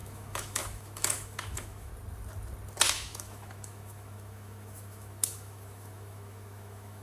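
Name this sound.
marker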